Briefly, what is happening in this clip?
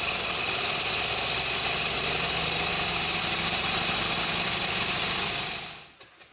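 Stuart Twin Victoria model horizontal twin engine running under its hand-worked supply tap, in a smooth, even rhythm after its crosshead and timing adjustments.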